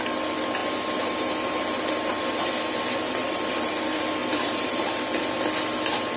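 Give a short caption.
A steady mechanical hum with a high hiss, unchanging throughout.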